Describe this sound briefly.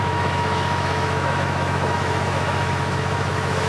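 KiHa 40 diesel railcar's engine running hard under power.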